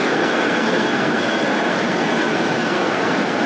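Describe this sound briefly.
JR East E233-7000 series electric train running steadily, heard from inside a motor car: a constant rumble of wheels on rail with a faint steady whine.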